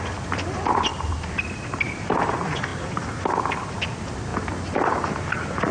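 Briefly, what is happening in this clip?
A tennis rally on a hard court.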